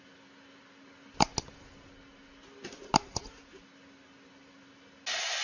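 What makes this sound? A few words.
hair dryer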